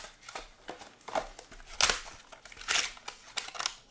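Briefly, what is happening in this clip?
Foil trading-card packs and cellophane wrap crinkling and tearing as they are opened by hand: irregular rustles and crackles.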